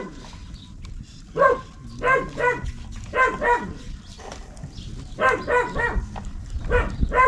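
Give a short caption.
A dog barking over and over in quick runs of two to five high yaps, with short pauses between runs.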